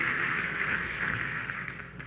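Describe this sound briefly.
Audience applauding.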